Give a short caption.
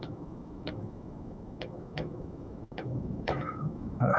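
Stylus tapping and clicking on a tablet's glass screen during handwriting.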